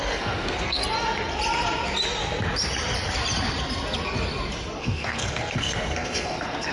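Gymnasium hubbub: players' voices chatting, short high squeaks of basketball shoes on the hardwood court, and a few low thuds of a basketball bouncing.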